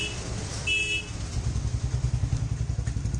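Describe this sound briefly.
A motorcycle engine running.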